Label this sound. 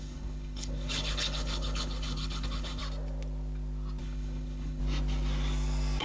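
sandpaper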